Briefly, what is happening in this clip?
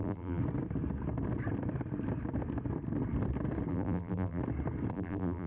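JLB Cheetah 4WD RC buggy driving fast over bumpy grass, heard from the camera mounted on it: a steady rumble with constant rattling and knocking from the chassis.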